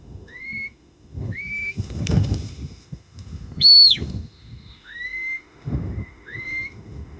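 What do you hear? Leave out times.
A shepherd whistling commands to a working sheepdog: a run of short, rising whistle notes, some lower and some higher.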